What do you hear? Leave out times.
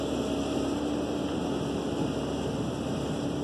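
Kobelco 135SR excavator's diesel engine running steadily under working load while the arm digs and the upper body swings.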